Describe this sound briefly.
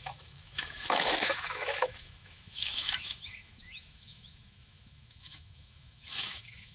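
A long-handled garden tool dragged and scraped through dry grass and soil in separate strokes.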